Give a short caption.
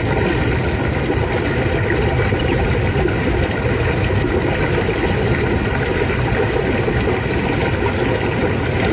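Steady ambience of moving water with a low rush, broken by a few faint clicks.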